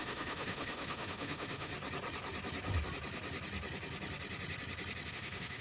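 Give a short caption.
Black marker pen scratching across drawing paper in rapid, repeated hatching strokes as a large area is inked solid.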